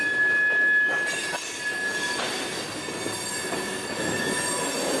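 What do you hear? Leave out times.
Loaded freight train of steel tank cars rolling past, its wheels squealing on the rails in several high, shifting tones that come and go over the steady rumble of the cars, with an occasional clack.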